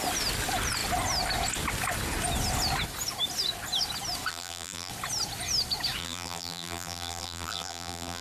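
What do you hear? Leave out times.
African wild dog pups squeaking and twittering as they jostle to suckle: many short, high, falling chirps over a steady hum.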